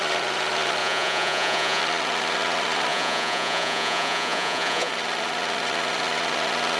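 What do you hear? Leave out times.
Motor running steadily at one even pitch, a constant mechanical drone.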